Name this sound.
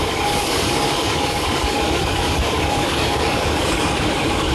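train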